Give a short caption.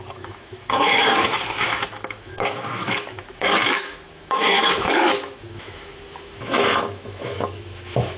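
Kitchen knife on a wooden cutting board: scraping and irregular knocks.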